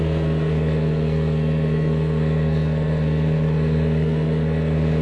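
Hitachi mini excavator's diesel engine running steadily at a constant pitch.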